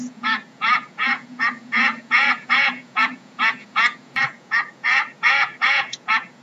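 Ducks quacking in a continuous series, about three quacks a second.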